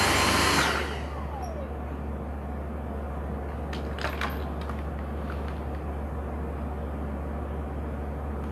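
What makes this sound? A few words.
vacuum cleaner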